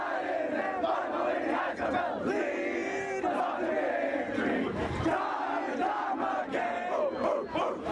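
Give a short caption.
A big group of high school football players shouting and yelling together in celebration, many young men's voices overlapping at once, loud and steady throughout.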